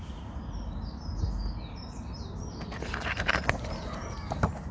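Small birds chirping in the background in quick short notes. About three seconds in come a few sharp clicks and rustles of handling.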